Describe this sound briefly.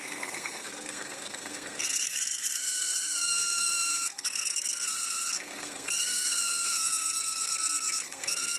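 Small metalworking lathe running, with a high-pitched squeal as the cutting tool bites into the spinning plastic chimney blank while cutting a taper.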